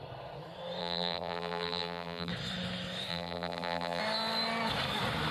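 Ford Fiesta rally car at full speed on a gravel stage: the engine held at high revs over the hiss of gravel under the tyres, getting louder about half a second in as the car approaches.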